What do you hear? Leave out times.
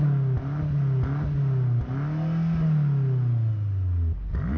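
BMW F90 M5 Competition's twin-turbo V8 revved while parked, heard at its quad exhaust tips: repeated quick throttle blips, each rising and falling in pitch, in groups of two or three with short pauses between. It begins in Efficient drive mode, as the revs are taken through the car's different modes.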